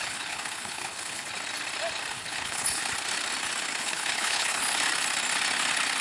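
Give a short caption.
Horse-drawn sickle-bar mower pulled by a mule team, its ground-driven gearing and reciprocating cutter bar clattering steadily as it cuts hay.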